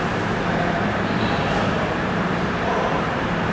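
Steady background noise with a low hum underneath, even and unchanging throughout.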